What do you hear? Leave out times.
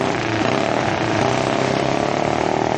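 Go-kart's Honda GX200 single-cylinder engine running, its pitch rising and falling as the throttle is worked.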